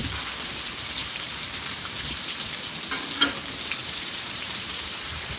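Bacon strips and seasoned burger patties sizzling steadily on a Blackstone flat-top griddle, a continuous crackling hiss, with a faint tick about halfway through.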